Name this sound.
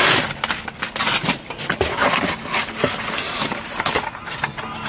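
paper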